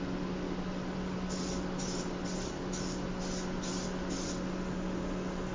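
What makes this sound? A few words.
spray can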